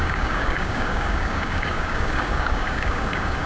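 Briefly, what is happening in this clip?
Bicycle rolling along a path, its tyres giving a steady rumble with wind buffeting the microphone, and scattered faint ticks over it.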